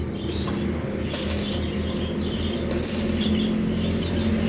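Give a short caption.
Arc welder laying short stick-welding bursts on a cracked motorcycle frame joint.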